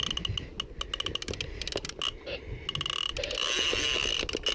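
Big conventional saltwater reel clicking in rapid runs of ticks, with short pauses between them, while a hooked bull shark is fought on it.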